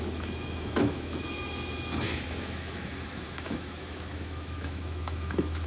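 Steady low hum of a standing passenger train's carriage, with a few knocks and footsteps on the carriage floor and a brief hiss about two seconds in.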